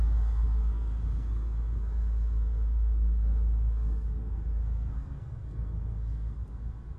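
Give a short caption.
Wind buffeting the microphone over the steady hum of a motor boat's engine under way.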